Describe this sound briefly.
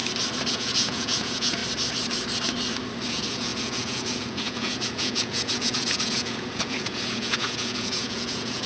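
Scouring sponge scrubbing a brass door knob and lock plate.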